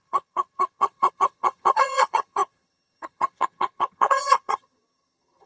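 A hen cackling close up: a fast run of short clucks, about five a second, broken three times by a long drawn-out squawk. She is scolding the keeper, and the calls stop about a second before the end.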